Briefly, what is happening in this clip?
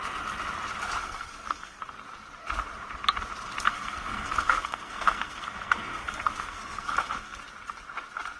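Mountain bike rolling down a dirt trail: the freewheel hub buzzing steadily while coasting, with scattered sharp clicks and rattles from the bike over the rough ground.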